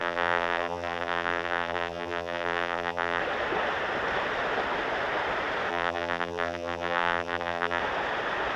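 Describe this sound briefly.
Water rushing steadily down a water-park slide: an even hiss of running water with no breaks.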